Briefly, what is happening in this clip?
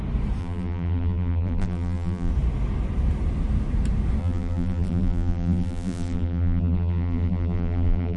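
Car driving at highway speed, heard inside the cabin from the back seat: steady road and wind noise with a strong low rumble.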